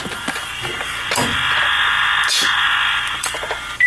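Metal lathe running, probably taking a light cut to true up its dead center: a steady whine over a low hum, with a few sharp clicks, stopping about four seconds in.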